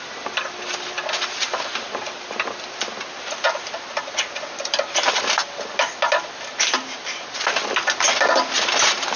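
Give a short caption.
Irregular light clicks, taps and knocks from handling the wooden parts of an oak chair and the glue brush and pot while gluing the joints and fitting the chair back together.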